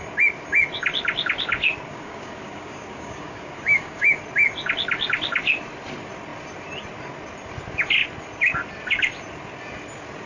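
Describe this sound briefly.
A bird singing.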